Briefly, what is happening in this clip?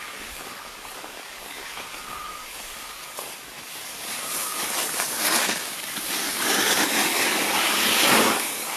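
Skis hissing and scraping on packed snow, mixed with wind on the microphone.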